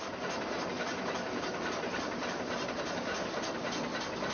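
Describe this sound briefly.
Westside Lumber No. 12, an oil-fired Shay geared logging locomotive, running as heard from inside its cab: a loud, dense, steady chatter.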